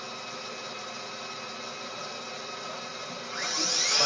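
Star SR-16 CNC Swiss lathe running with a steady mechanical hum and several steady whines. About three and a half seconds in, the rotary cross-milling and drilling tool spindle spins up with a rising whine to a louder, high-pitched whine at its top speed of 5,000 rpm, which sounds extremely nice.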